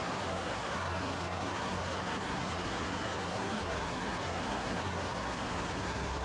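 Steady rush of river water running over a shallow, rocky riffle.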